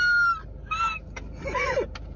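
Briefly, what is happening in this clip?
High-pitched wordless vocal sounds from people's voices in short bursts.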